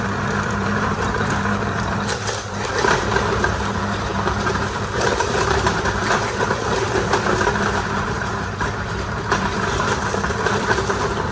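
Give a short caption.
Cast-iron No. 32 meat grinder, belt-driven by an electric motor, running steadily with a constant motor hum while it grinds whole fish heads and bones through its auger, with scattered crackles.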